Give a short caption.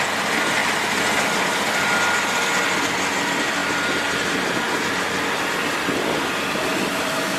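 Kubota rice combine harvester's diesel engine running as it cuts and threshes rice, with irregular knocking and rattling from its machinery.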